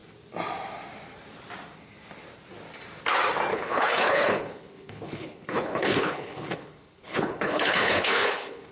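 Steel lock bolt sliding and rattling in its welded guides on a steel tube track as the track is handled on the workbench. Several bouts of metal scraping and clanking come through, the sharpest starting just before three seconds in.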